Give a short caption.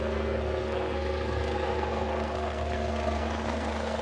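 Twin-engine medical helicopter lifting off and flying overhead, its rotors and turbines running loud and steady.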